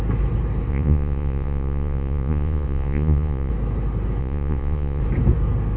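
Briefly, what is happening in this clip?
A vehicle engine idling steadily, a low rumble heard from inside the cabin.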